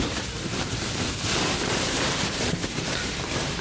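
Thin plastic packaging bag rustling and crinkling as it is handled and pulled back off a bicycle wheel, with a few sharp crackles.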